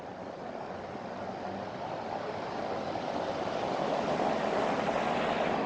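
Road traffic noise: an even rushing hum that grows steadily louder.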